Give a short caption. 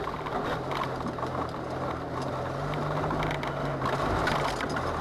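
Jeep Wrangler engine running steadily as it drives a rough trail, with constant cracking and clattering from sticks and brush under the tyres and against the body.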